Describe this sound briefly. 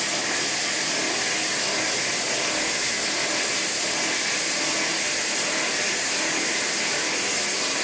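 Hydraulic drill rig drilling holes into the tunnel crown for pipe roofing: a loud, steady, unbroken machine noise.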